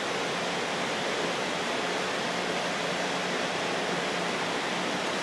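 Steady rushing noise of cooling-fan airflow with a faint low hum underneath.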